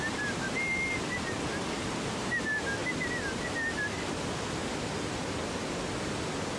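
Steady, loud rush of a large waterfall running high with heavy flow.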